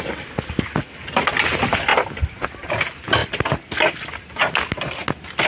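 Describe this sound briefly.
Dry branches and twigs cracking, knocking together and rustling as they are pulled from a woodpile and gathered into an armload for firewood. There are irregular sharp cracks and clatters throughout.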